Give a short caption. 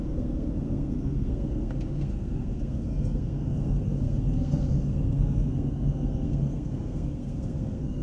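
A car driving on a winding mountain road: steady engine and tyre rumble.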